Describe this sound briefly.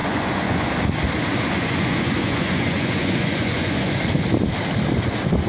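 Rough sea surf breaking and washing up a pebble beach, with wind buffeting the microphone.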